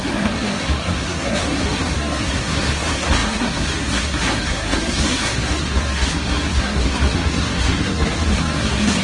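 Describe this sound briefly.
Freight cars (tank cars and covered hoppers) of a manifest train rolling past close by: a steady rumble of steel wheels on the rails.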